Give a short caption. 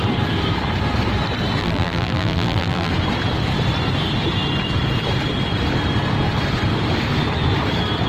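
Steady noise of traffic on a flooded road mixed with the splashing of feet wading through shallow floodwater, with a few faint short tones through it.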